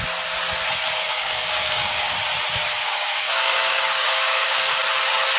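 Power tool spinning an orange sanding disc against a steel drill chuck: a steady abrasive hiss of metal being sanded, over a thin motor whine that shifts slightly about three seconds in. It stops abruptly near the end.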